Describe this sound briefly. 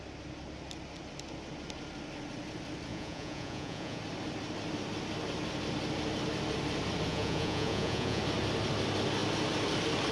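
Single-car diesel railcar pulling into a station.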